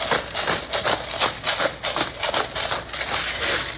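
Salt being sprinkled over raw fish fillets: a steady run of light, gritty ticks, about four a second.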